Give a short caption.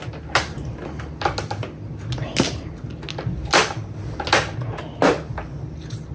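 Mahjong tiles clacking as they are set down on the table.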